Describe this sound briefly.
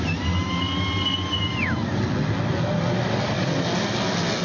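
Speedway midget cars racing: a steady engine noise.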